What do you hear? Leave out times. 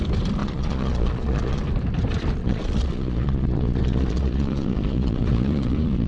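Wind rumbling across the action camera's microphone during a fast descent on a Commencal Supreme DH downhill mountain bike. Tyres crunch over dirt and loose gravel, and the bike rattles with frequent knocks as it goes over bumps.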